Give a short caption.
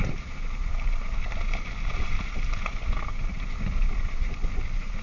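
Mountain bike rolling fast over a rough grass and dirt trail, picked up by a handlebar-mounted camera: a steady low rumble of tyres and frame with occasional knocks and rattles over bumps.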